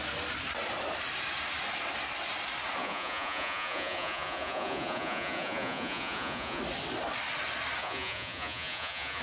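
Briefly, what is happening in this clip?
Hot-water pressure washer lance spraying the steel chassis and toolbox of a semi-trailer: a steady hiss of spray striking metal over a low, steady hum.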